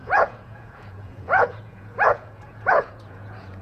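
Dog barking at the protection helper standing in the blind: the hold-and-bark exercise of a protection routine. Five sharp, evenly spaced barks with a longer pause after the second, and another right at the end.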